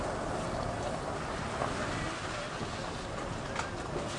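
Pickup truck driving slowly along a muddy, puddled dirt track: a steady engine rumble mixed with tyre noise, and wind buffeting the microphone.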